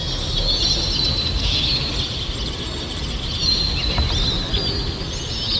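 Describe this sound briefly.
A dense chorus of many birds chirping and chattering at once, unbroken throughout, over a steady low rumble.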